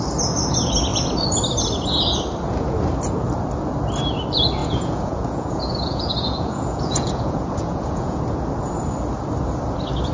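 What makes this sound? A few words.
birds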